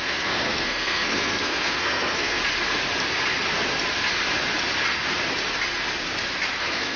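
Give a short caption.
Double-twist hexagonal wire netting machine running: a loud, steady, dense clatter of many small metal ticks.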